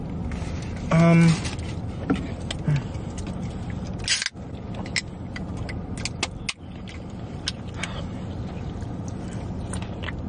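Eating sounds inside a car: scattered clicks and taps of wooden chopsticks, foam takeout containers and a soda can over a steady low cabin hum. A brief hummed voice comes about a second in.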